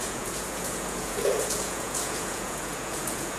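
Low, steady background hiss with a few faint, scattered crackles from an open fire burning in a brick fire pit, and one brief soft sound about one and a half seconds in.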